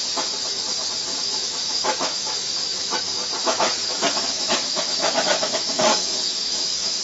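Small handheld torch flame hissing steadily over a wet acrylic pour, with faint scattered crackles in the middle stretch, as it is played over the paint to pop air bubbles.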